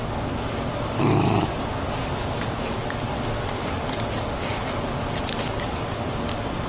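Miniature schnauzer gnawing on a plush squirrel toy, with a few faint clicks. About a second in, the dog makes one short, loud sound lasting about half a second.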